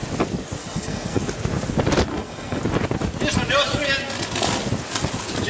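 Indistinct voices of an outdoor crowd, clearer in the second half, over a steady low rumble of wind on the microphone, with one sharp click about one and a half seconds in.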